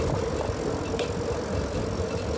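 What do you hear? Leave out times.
Bicycle riding along an asphalt street: the rumble and rattle of the bike over the road, with a few sharp clicks from bumps.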